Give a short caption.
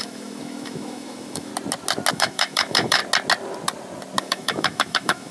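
Knife blade tapping and chopping at bamboo strips laid on a wooden log.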